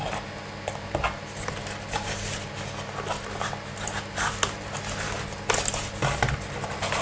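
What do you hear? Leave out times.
Small cardboard mouse box being handled and opened.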